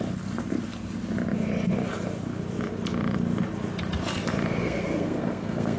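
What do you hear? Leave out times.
Domestic cat purring steadily while being stroked.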